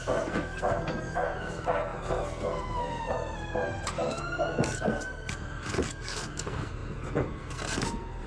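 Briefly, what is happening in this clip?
Bricklayer's trowel scraping mortar and knocking bricks into place, in short sharp taps and rasping scrapes.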